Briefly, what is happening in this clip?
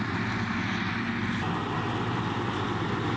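New Holland self-propelled forage harvester at work chopping grass, its engine and chopping drum making a loud, steady drone mixed with the engines of the tractors pulling silage trailers alongside. The sound changes abruptly several times where takes are spliced together.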